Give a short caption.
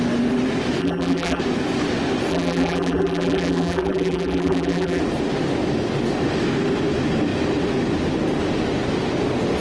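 Passenger coaches rolling slowly past, their wheels clicking over the rail joints, with a diesel locomotive's engine running steadily under the train noise.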